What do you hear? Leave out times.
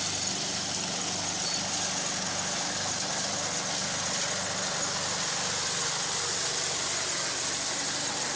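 Lawn mower engine running steadily with an even pulsing beat, its loudness holding level throughout.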